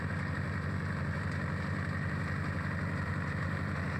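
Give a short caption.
Engine of an old ZIL truck running steadily, with an even low drone.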